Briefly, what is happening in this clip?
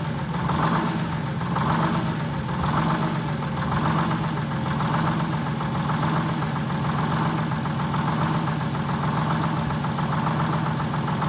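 Detroit Diesel two-stroke diesel of a GM 4104 bus idling just after a cold start.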